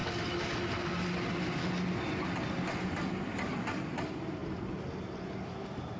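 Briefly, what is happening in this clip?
A single locomotive passing close by. Its steady hum grows louder as it approaches, and its wheels click in a quick run over the rail joints as it goes past.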